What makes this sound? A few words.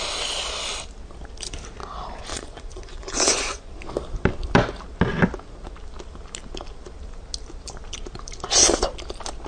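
eating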